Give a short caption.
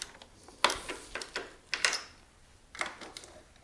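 Ratchet of a torque wrench clicking at irregular intervals, with small metal handling noises, as a fairing stud nut is tightened.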